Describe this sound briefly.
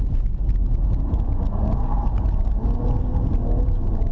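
BMW 325ti Compact's 2.5-litre straight-six and its tyres, heard from inside the cabin as a steady low rumble while the car is driven and slid on an ice track.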